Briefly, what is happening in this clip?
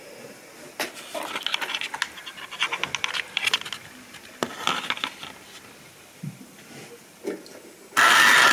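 Model train running close by.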